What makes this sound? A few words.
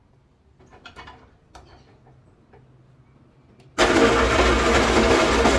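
drill press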